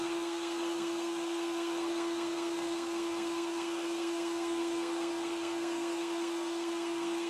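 Motorized equine dental float running steadily as it files a horse's teeth: an even hum at one unchanging pitch over a grinding hiss.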